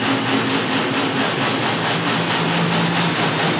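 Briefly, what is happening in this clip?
Dodge Cummins diesel pickup engine running hard under load while pulling the sled, steady and loud, its pitch climbing slightly.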